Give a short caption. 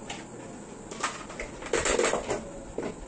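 Kitchen utensils and bowls clinking and knocking: scattered sharp taps.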